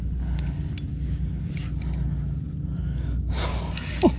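A man's sharp breath, then three quick grunts of effort falling in pitch, as he strains against a hooked fish on a spinning rod. A steady low hum runs underneath.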